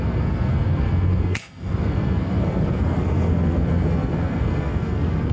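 Steady wind buffeting the microphone, with a low rumble. One sharp crack about one and a half seconds in.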